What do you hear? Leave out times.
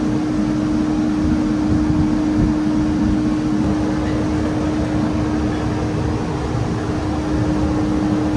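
Steady hum of ventilation in a sleeper-train toilet compartment over the low rumble of the running train.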